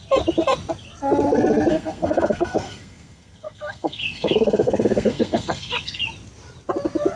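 Chickens clucking in several short bouts of quick, repeated calls, with a pause about halfway through.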